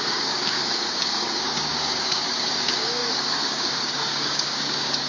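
Dump truck tipping a load of gravel, the stones sliding out of the raised bed in a steady rushing pour over the truck's running engine.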